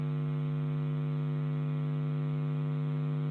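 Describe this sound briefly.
Steady electrical hum on a nest-box camera's audio line: one low, unchanging drone with many overtones.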